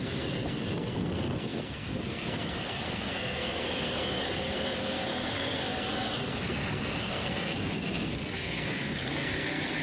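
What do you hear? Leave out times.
Dirt bike engine running as it is ridden, heard from on the bike, its pitch rising and falling with the throttle.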